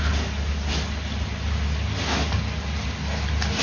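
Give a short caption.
Kitchen knife scoring whole red snapper on a plate: irregular short scrapes and clicks as the blade cuts through the scaled skin and touches the plate.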